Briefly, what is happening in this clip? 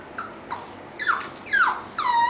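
Papillon puppy whining, pleading to be let out.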